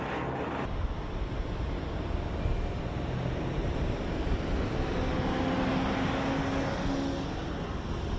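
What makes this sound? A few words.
siren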